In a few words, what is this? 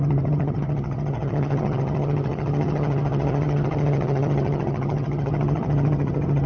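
river, helicopter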